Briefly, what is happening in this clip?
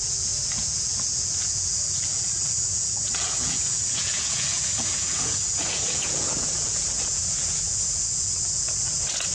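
Steady high-pitched drone of insects in the forest.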